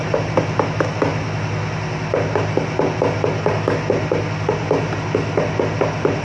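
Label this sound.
gold pan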